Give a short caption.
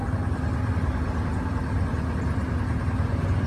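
Steady low hum of an idling vehicle engine.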